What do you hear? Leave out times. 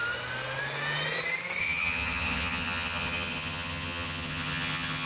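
Radio-controlled helicopter spooling up.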